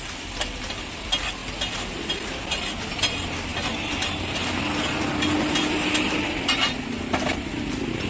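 Steady street noise with vehicle engines running, broken by a few sharp clicks of a spatula knocking on a large flat griddle.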